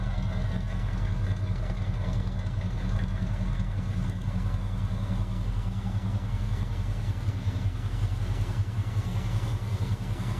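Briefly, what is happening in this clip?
Chevrolet 454 big-block V8 idling steadily.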